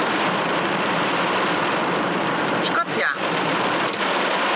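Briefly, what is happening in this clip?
Heavy cloudburst rain falling on the roof and windows of a car, heard from inside the cabin.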